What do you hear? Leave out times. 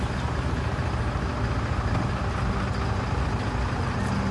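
Street traffic ambience: car and bus engines running in slow traffic with a steady low hum, and indistinct chatter of passers-by.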